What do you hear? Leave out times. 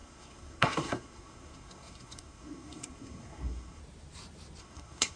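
Cardboard and paper inserts of an AirPods Pro box being handled and pulled apart: faint rustling with a few sharp snaps and clicks.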